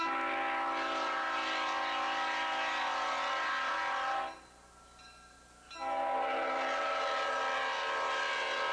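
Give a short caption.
Diesel locomotive approaching with a bell ringing in a quick, steady rhythm and a low rumble.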